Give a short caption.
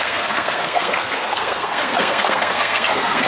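Gentle running water: a steady trickling wash dotted with many small splashes and drops.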